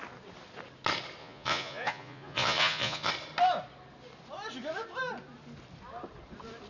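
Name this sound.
paintball marker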